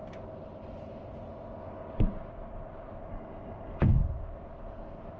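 Two sharp knocks about two seconds apart, the second louder and heavier, over a steady hum.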